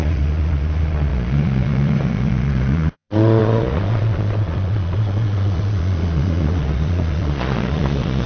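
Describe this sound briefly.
Yamaha MT-09 three-cylinder motorcycle engine running under way, heard from on the bike. Its note holds steady but steps several times between a lower and a higher pitch as the throttle and gears change.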